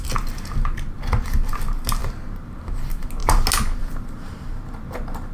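Light clicks and scrapes of hands handling a small cardboard box and taking out a trading card in a clear plastic case, with sharper clicks at the start and about three and a half seconds in.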